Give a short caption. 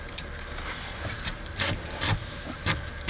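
Knife blade slicing through carpet-style headliner fabric, a dozen or so short rasping strokes at irregular intervals. The blade is starting to pull at the material, a sign that its edge is dulling.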